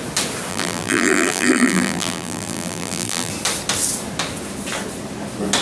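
A person coughs twice, about a second in. Chalk clicks and scrapes against a blackboard as someone writes.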